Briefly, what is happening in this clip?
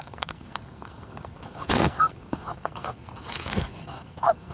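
Rabbit sounds: short high squeaks scattered among irregular clicks.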